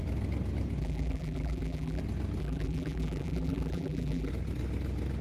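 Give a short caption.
A truck engine idling steadily, heard as a low, even rumble.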